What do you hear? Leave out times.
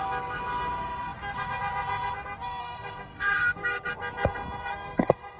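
Several car horns honking at once, long held blasts overlapping.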